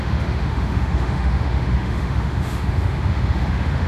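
Steady low rumble of passing road traffic, mixed with wind buffeting the microphone.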